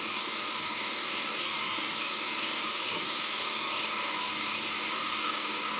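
Band sawmill running steadily, its blade cutting through a thick block of hard acacia wood.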